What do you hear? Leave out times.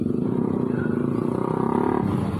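Engines of a slow-moving queue of cars running and rolling past at close range, a dense steady rumble.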